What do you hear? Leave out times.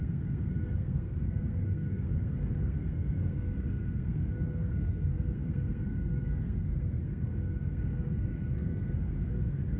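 Cabin noise of a Boeing 737-900ER on approach, heard from a window seat by the wing: the steady low roar of its CFM56-7B engines and the airflow, with two steady whines, one high and one lower.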